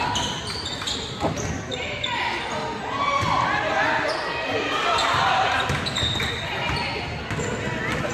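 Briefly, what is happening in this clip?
Basketball game in a gymnasium: a basketball bouncing on the hardwood floor as players dribble, under indistinct calls and shouts from players and spectators.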